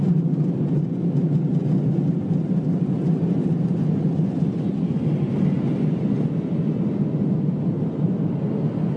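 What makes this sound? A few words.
car wash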